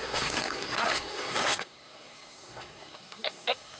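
Footsteps crunching on a dirt track with carried gear rattling, with two heavier steps standing out. This stops abruptly at about two seconds. Near the end come two short clucks from a chicken, about a third of a second apart.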